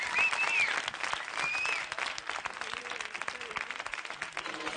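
Studio audience applauding, with a couple of shrill whistles in the first two seconds. About four seconds in, the band's first held notes start under the clapping.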